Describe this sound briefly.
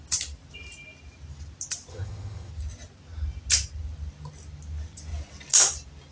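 Long artificial fingernails clicking and tapping against each other: a scatter of short, sharp clicks at irregular intervals.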